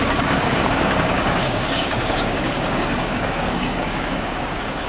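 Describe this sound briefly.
Heavy farm tractor diesel engines working on a maize silage clamp, a Valtra tractor packing the chopped maize and a Fendt Favorit 916 pulling a loaded forage wagon onto it. The steady engine note jumps to a new pitch and level several times.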